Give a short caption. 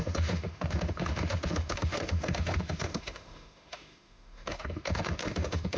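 Typing on a computer keyboard.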